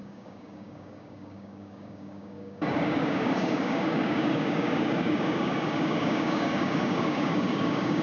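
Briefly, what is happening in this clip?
Metro train running into an underground station.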